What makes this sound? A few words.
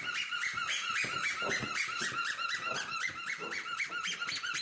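squeak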